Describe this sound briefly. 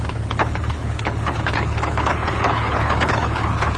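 Steady low hum of a parked car's idling engine heard from inside the cabin.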